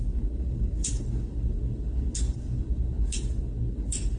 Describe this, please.
Sound effects > Objects / House appliances
OBJOffc-Samsung Galaxy Smartphone, MCU Tiny Scissors, Snipping Nicholas Judy TDC
Tiny scissor snips.